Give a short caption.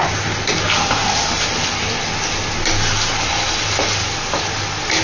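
Yogurt-marinated chicken sizzling in hot oil in a pan, stirred with a wooden spatula, with now and then a sharp knock or scrape of the spatula against the pan.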